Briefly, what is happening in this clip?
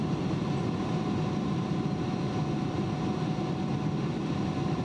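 Steady jet engine drone inside the cabin of a Boeing 777-300ER climbing after takeoff, from its GE90-115B turbofans, with a faint steady whine on top.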